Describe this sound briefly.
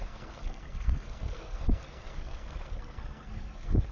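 Irregular low gusts and thuds of wind buffeting the microphone, over a steady wash of river water around a kayak.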